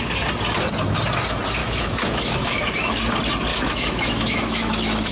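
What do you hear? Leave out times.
Bulldozer's diesel engine running steadily while working, with frequent metallic clanks and knocks from the machine.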